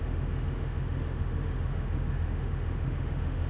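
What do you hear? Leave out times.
Steady low rumble and hum inside a passenger train carriage, from the train's running machinery while it stands at a station platform.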